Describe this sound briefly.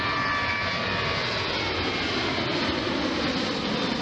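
Two turbofan airliners climbing out past the listener, one after the other.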